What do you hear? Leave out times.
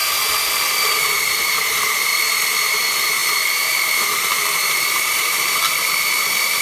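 Zhanhu 2800 W electric chainsaw with a 48 cm bar cutting through a log, a steady high whine.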